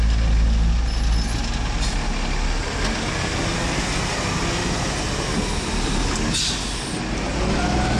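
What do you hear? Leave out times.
Heavy diesel truck, loaded with stone.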